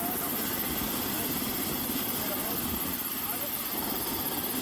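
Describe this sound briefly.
A helicopter running close by: a loud, steady rush of turbine and rotor noise, with men's voices talking underneath it.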